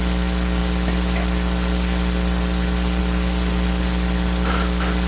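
Steady electrical mains hum with a buzzy stack of overtones; a brief faint sound comes near the end.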